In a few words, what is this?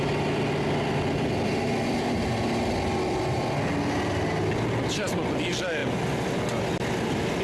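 armoured vehicle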